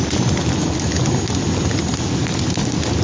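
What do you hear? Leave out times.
Wood fire crackling in a wood-burning stove: a faint low rumble of burning logs with irregular sharp pops and snaps.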